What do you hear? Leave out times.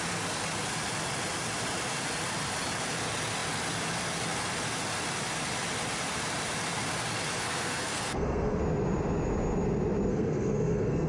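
Tu-160 strategic bomber's four jet engines as the aircraft climbs away overhead, the pitch sliding down as it passes. After a cut there is the steady roar of jet engines and airflow heard from inside the cockpit in flight.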